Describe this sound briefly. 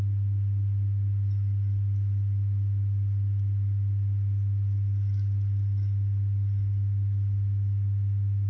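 A loud, steady low hum, one unchanging tone, with a few faint light clicks now and then.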